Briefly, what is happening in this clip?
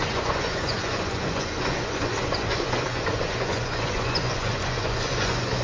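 Excursion passenger train rolling across an elevated trestle bridge: a steady rumble and clatter of the cars' wheels on the rails.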